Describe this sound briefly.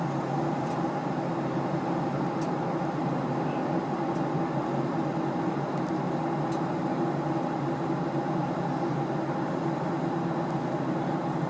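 Steady drone inside an airliner cabin in flight: engine hum with a few steady tones over the rush of air, and now and then a faint click.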